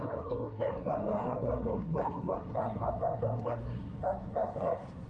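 A dog barking repeatedly in a quick, continuous run of short barks.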